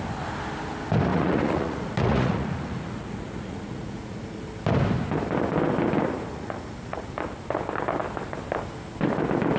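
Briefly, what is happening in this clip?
Aerial fireworks shells bursting.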